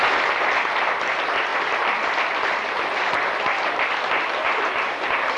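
Audience applauding, a steady clatter of clapping that eases off slightly toward the end.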